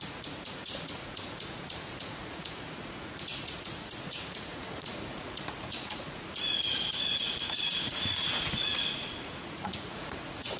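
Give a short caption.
Runs of quick, dry, high-pitched clicks throughout.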